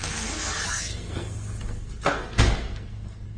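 A sliding glass door rolling along its track with a rising squeak for about a second, then a single sharp thump about two and a half seconds in.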